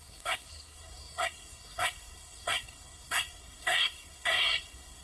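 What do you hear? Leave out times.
Eastern gray squirrel calling over and over.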